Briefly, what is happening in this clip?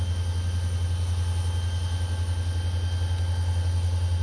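Wheeling & Lake Erie #6982's diesel locomotive engine revved up under load as it shoves a cut of cars.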